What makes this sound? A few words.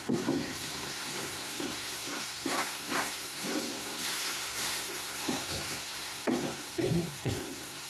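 sizzling pan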